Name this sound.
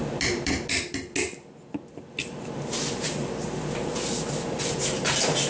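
beer can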